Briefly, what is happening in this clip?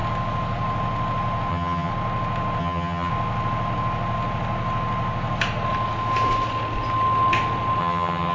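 Washing machine running on its replaced motor capacitor.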